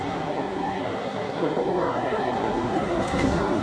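Railway passenger coaches rolling past close below at speed, a steady loud rush of wheels on rail, with the last coach clearing at the end.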